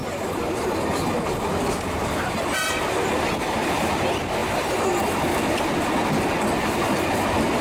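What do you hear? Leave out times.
Diaz Express tourist train running along the rails, heard from a carriage window: a steady, loud rolling noise of wheels on track.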